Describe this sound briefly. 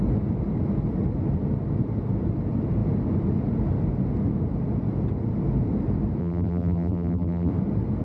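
Steady low cabin drone of an Airbus A220-300 airliner in flight: its Pratt & Whitney geared turbofan engines and the rush of air over the fuselage, heard from a window seat in economy.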